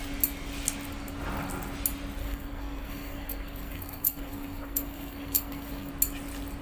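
Fingers mixing rice and chicken curry on a steel plate: soft wet squishing with about seven short sharp clicks of fingers against the metal, over a steady low hum.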